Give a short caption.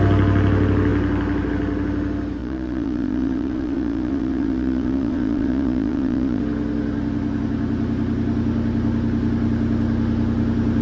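2016 Ford F-150's 5.0 Coyote V8 starting from semi-cold through a Borla S-Type cat-back exhaust. The starter cranks briefly.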